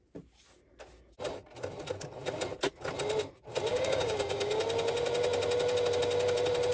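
Singer electric sewing machine stitching a seam: a few brief starts, then from about three and a half seconds in it runs steadily with an even motor whine and a rapid clatter of needle strokes.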